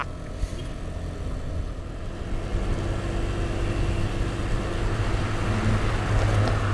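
Motor scooter riding along at steady speed: a low engine hum under the rush of wind and road noise on the helmet camera, growing a little louder in the second half.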